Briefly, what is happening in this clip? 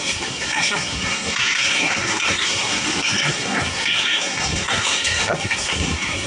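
Passenger train coaches running on the track: steel wheels clattering over the rails in a stream of irregular clacks and knocks over a continuous rumble.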